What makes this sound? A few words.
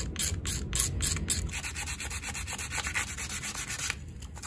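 hand sanding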